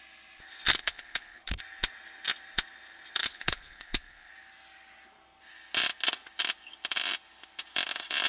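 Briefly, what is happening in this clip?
Arc welder laying tack welds on a steel flat bar.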